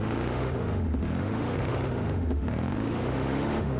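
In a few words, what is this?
motorcycle engine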